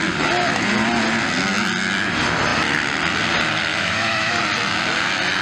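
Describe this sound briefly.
Several motocross bikes racing together, their engines revving up and down in a loud, dense buzz.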